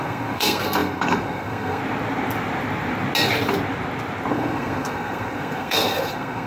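A steel spoon clinking against a wok and a ceramic serving bowl while scooping out gravy: three sharp clinks about two and a half seconds apart, the first followed by two lighter taps, over a steady background hiss.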